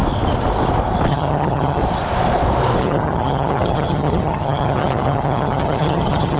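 Steady wind rush on the microphone over the rumble of an empty detachable lowboy trailer rolling down the road behind a semi truck.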